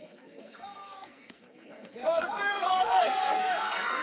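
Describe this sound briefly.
Players and touchline spectators shouting across an open football pitch, in scattered calls.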